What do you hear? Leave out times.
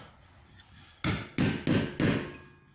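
Hammer striking a steel setting rod to drive concrete anchors into holes drilled in a concrete floor: sharp metallic blows in bursts of a few strikes, with pauses between.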